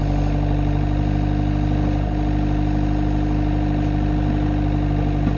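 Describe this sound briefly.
Avant 650i compact loader's diesel engine running at a steady speed while it powers a backhoe attachment digging soil.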